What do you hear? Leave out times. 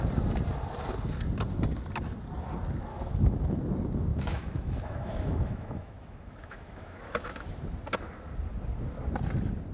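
Skateboard wheels rolling on concrete: a rumble with a whir that sweeps up and down in pitch as the board rides through the transitions.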